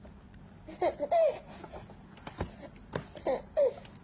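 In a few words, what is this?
child laughter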